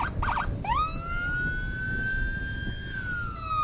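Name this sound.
siren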